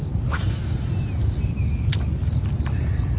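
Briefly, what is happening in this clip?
Outdoor ambience by a pond: a steady low rumble under a high, even insect drone and short repeated chirps.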